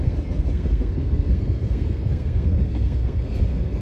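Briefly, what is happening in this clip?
Freight train's boxcars rolling past close by.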